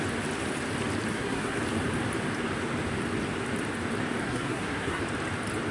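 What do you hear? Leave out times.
Mutton curry sizzling and bubbling steadily in a steel kadai as water is added to the hot masala.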